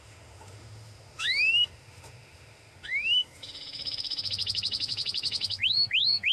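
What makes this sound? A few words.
canary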